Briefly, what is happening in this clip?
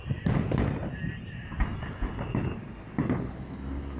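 Fireworks salute.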